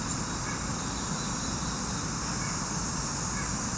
Voie Camillien-Houde, Montréal, QC, Canada - Forest, cicadas and birds
Mont Royal park, Zoom MH-6 and Nw-410 Stereo XY